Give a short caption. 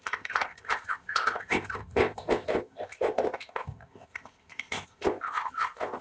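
Close-miked crunching and chewing of hard red chunks: a rapid, crackly run of bites and crunches with brief pauses.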